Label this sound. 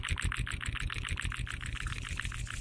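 mouth sounds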